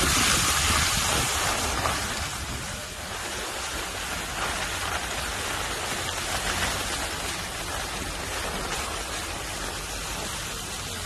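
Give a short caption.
Steady rushing noise of skiing downhill: skis sliding over groomed snow.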